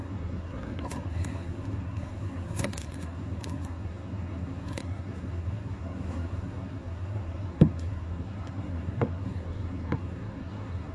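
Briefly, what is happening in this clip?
Cardboard speaker box being handled and opened.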